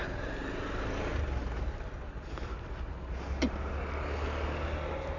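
Motorcycle engine running as the bike rolls slowly on a rough road, with a steady low wind rumble on the microphone and one short tick about two-thirds of the way through.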